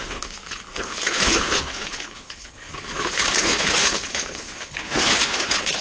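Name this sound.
plastic sheeting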